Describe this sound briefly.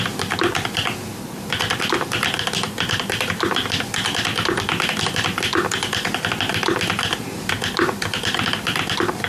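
ENDLESS 80 mechanical keyboard being typed on.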